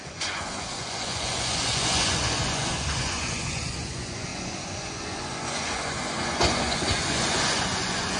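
Off-road SUVs, a Toyota 4Runner and then a Jeep Wrangler, driving slowly through a muddy puddle on a dirt track: a steady noisy mix of engine rumble and tyre noise, with one sharp knock about six and a half seconds in.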